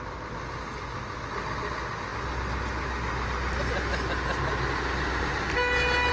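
Scania truck tractor units driving past, their diesel engines rumbling louder as they come close. About five and a half seconds in, a truck horn starts blowing a steady note, and a second, lower horn joins just before the end.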